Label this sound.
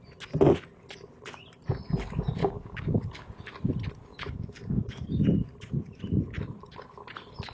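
outdoor ambience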